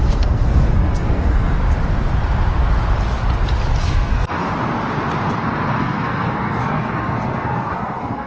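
Wind buffeting an outdoor microphone: a heavy, uneven low rumble with a few faint clicks, which changes about halfway through to a softer steady rush of wind and water that slowly fades.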